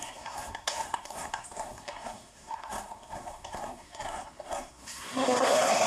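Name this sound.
cheese grater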